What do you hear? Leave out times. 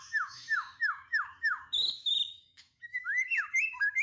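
White-rumped shama (murai batu) singing: a string of loud whistled phrases with short pauses between them.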